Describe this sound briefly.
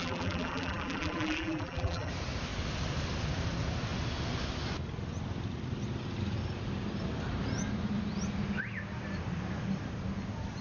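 Street traffic with large buses' diesel engines running as they pull past.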